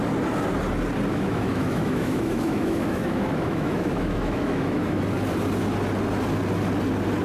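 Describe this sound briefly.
Harbour ferry's diesel engine running on board, a loud steady rumble as the ferry pulls away from the pier.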